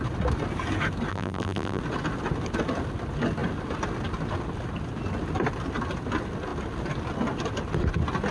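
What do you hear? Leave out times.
Rain pattering on the pickup's cab and rear window glass, heard from inside the cab, with scattered irregular taps and knocks.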